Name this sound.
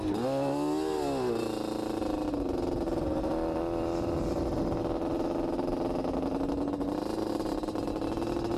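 ATV engine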